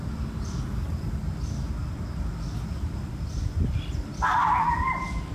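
An animal's cry lasting about a second, about four and a half seconds in, over a low steady rumble.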